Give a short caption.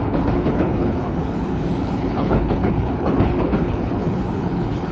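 Izukyu 2100 series 'Resort 21' electric train running close past, wheels clattering over rail joints under the steady rumble of the cars.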